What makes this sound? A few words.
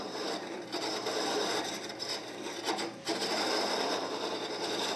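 wood lathe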